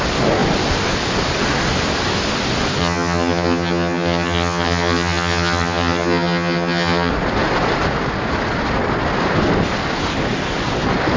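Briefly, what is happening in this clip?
Air rushing over the microphone of a camera mounted on a model glider in flight.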